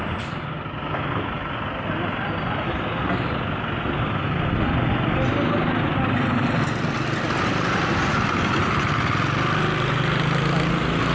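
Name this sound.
motorcycle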